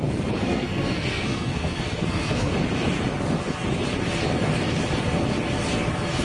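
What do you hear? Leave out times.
Twin turboprop engines and propellers of an ATR 72 airliner running steadily at low power as it taxis on the runway.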